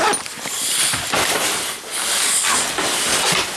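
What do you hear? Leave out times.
Clothes and bags rustling as belongings are stuffed into bags.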